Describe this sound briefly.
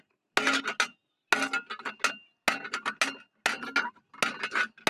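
Small hand hammer striking a thin iron sheet laid over a steel bar, forming it into a pipe.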